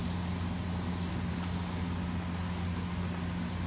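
A steady low mechanical hum with an even hiss over it, unchanging throughout, around a large street-food griddle.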